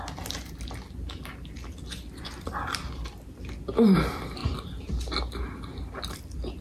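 Close-up mouth sounds of someone chewing a mouthful of thin-crust combination pizza, with small clicks throughout. About four seconds in comes a short hummed "mmm" that falls in pitch, the loudest moment.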